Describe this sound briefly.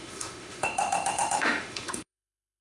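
Quick run of about seven light clinks on glass mason jars, a measuring spoon tapping against them as spices and minced garlic are portioned in, with a short ring after the strikes.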